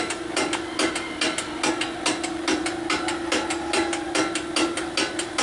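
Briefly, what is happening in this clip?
A passing train's rumble fades away.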